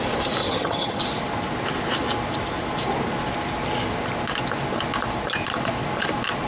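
DeWalt trigger bar clamp being tightened: faint handling rustle, then about ten sharp clicks over two seconds as the trigger handle is pumped, starting about four seconds in.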